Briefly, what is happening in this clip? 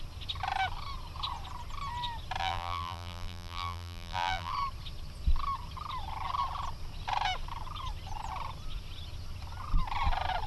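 A flock of sandhill cranes calling in flight.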